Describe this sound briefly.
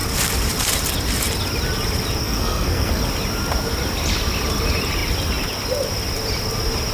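Savanna ambience: a steady, high-pitched insect drone with scattered short bird chirps.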